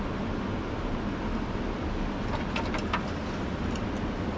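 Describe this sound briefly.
Steady rushing noise.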